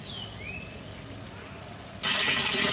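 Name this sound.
pouring water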